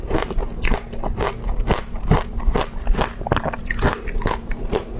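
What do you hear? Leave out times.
Ice chunks coated in passion fruit pulp being bitten and chewed, a fast, irregular run of crisp crunches.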